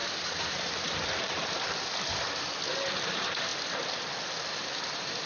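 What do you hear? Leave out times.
Heavy rain falling steadily onto a flooded street, hissing on the standing water.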